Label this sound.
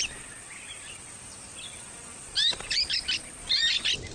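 parrot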